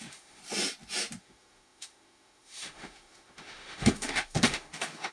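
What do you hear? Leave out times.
Scattered knocks, clicks and rustling of a man and a Weimaraner moving about on a blanket-covered sofa.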